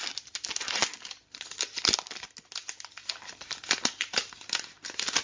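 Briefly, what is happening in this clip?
Foil wrapper of a Pokémon TCG booster pack crinkling and tearing as it is ripped open and the cards are pulled out.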